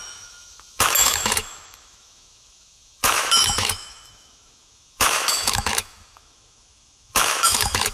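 Henry Small Game lever-action .22 rifle fired four times, about two seconds apart. Each shot is followed by the ping of steel plate targets ringing briefly.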